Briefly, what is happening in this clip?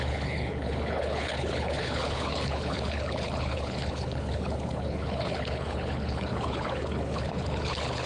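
Small sea waves lapping and sloshing right at the microphone, a steady watery trickling over a constant low rumble, with a few brief sharper splashes.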